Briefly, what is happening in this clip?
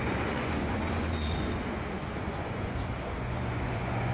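City street traffic noise: engines running and vehicles passing.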